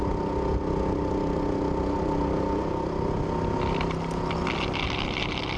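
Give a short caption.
Go-kart's small engine running steadily as the kart drives around the track, heard from on board.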